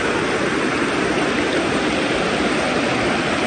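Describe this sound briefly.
Steady rush of water spilling over rocks from a small rocky cascade and a shallow stream.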